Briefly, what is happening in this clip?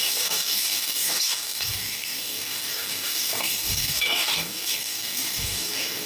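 Sliced onions and green chillies frying in oil in an aluminium kadai, with a steady sizzle while a metal slotted spoon stirs them. The spoon scrapes and clicks against the pan now and then.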